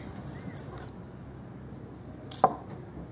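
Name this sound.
monkey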